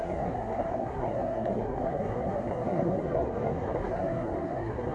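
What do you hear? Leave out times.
Nissan Patrol 4x4's engine revving hard as it drives through deep mud, wheels churning.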